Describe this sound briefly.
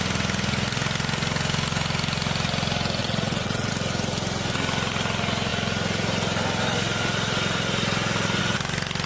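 Craftsman riding lawn mower's engine running steadily as it drives, a low, even engine note whose pitch steps up or down a few times.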